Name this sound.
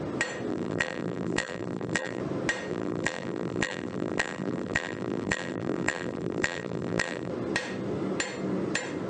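hammer and anvil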